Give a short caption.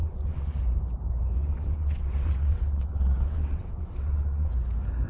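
Clumps of soil being broken apart and rubbed between gloved hands, giving scattered small crumbling clicks and rustles over a steady low rumble.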